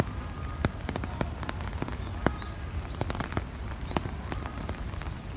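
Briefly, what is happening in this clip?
Rain falling on a wet concrete floor and pool, with irregular sharp drops tapping close by, a few of them much louder than the rest.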